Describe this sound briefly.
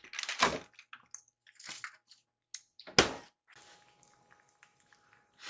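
Kittens eating wet cat food.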